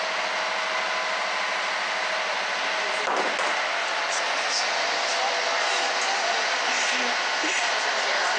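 A harbor cruise boat's engine running steadily, a constant hum with water and hull noise. Two sharp knocks come close together about three seconds in.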